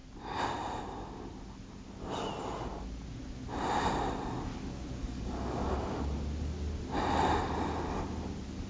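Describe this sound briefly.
A person breathing deeply and slowly, in and out, heard close on the microphone: about seven separate breath sounds, the paced breathing of a held yoga pose.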